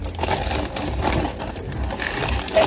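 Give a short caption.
Thin black plastic wrapping crinkling and rustling with irregular crackles as hands handle it and unwrap a bouquet of artificial roses.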